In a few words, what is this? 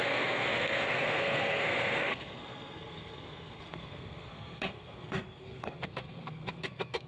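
forge, hammer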